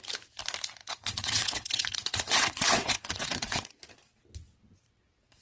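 Trading-card pack wrapper being torn open and crinkled by hand, a run of rustling tears that stops about three and a half seconds in.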